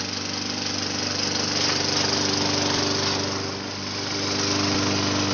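Toro push mower's small gasoline engine running steadily at a constant speed, with a strong hiss over it and a slight dip in level about three and a half seconds in.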